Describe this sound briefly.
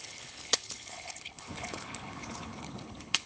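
Water poured from a stainless steel bottle into a metal camp mug, in two pours.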